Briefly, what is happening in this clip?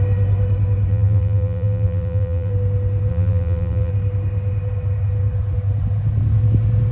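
Metrolink diesel locomotive running steadily at the platform.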